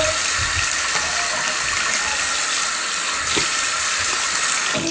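Bathroom sink tap running steadily, water splashing into the basin, stopping abruptly near the end.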